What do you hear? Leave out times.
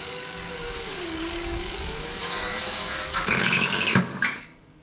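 Angle grinder with a cut-off disc cutting into a sheet-steel mudguard.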